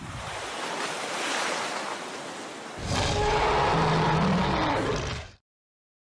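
Water surging and splashing as a giant kaiju surfaces, then about three seconds in a deep, loud monster roar that cuts off suddenly.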